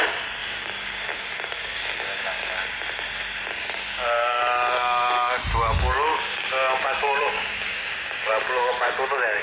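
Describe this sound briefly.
A distant station's voice comes through the loudspeaker of a handheld VHF transceiver, thin and buried in steady hiss.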